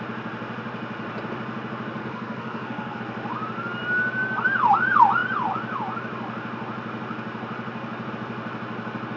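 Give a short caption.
Truck engine idling with a steady hum, heard from inside the cab.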